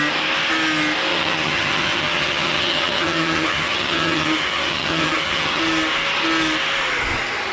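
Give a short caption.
Electric angle grinder running under load as its disc grinds casting flash off the cooling fins of a cast motorcycle cylinder barrel.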